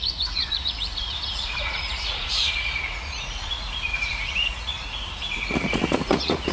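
Small songbirds chirping and twittering in a steady chorus over a low hum, with a quick run of short pulses about six seconds in and a few fast falling whistles near the end.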